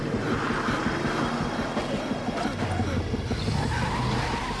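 A vehicle engine running, low and steady.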